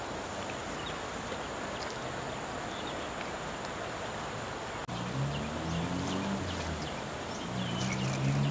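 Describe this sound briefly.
Steady insect and cricket chorus with a few short high chirps.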